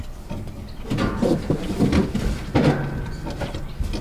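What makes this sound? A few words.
attic ladder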